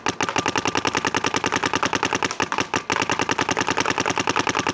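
Paintball marker fitted with an HK Army XV 15-inch one-piece barrel firing a rapid string of shots, about ten a second, with a brief break about three seconds in, emptying the hopper.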